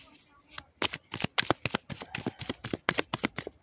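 A deck of divination cards shuffled by hand: a quick, uneven patter of card flicks starting about a second in.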